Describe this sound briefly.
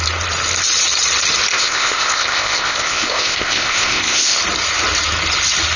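Water boiling hard in a pan on a gas stove.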